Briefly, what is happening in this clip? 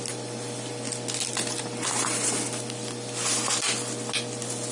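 Plastic wrapping and a fabric drawstring pouch crinkling and rustling as they are handled, in irregular bursts with a few sharp clicks, over a steady low hum.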